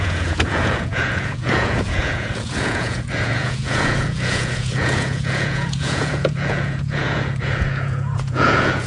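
Fast, heavy panting close to the microphone, about three breaths a second, over a steady low hum.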